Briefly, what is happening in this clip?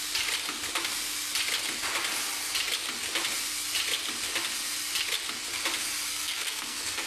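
Automatic HDMI connector assembly machine running, a continuous fast clatter of small metal parts and mechanisms, pulsing in a regular cycle, over a steady hum.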